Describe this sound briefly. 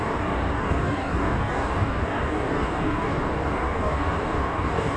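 Cabin noise of an MTR M-Train metro car running through a tunnel: a steady rumble of wheels on rails and car body.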